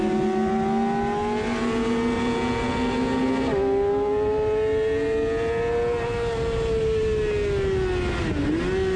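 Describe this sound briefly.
Suzuki GSX-R600 inline-four engine at racing revs, heard from on board over wind rush.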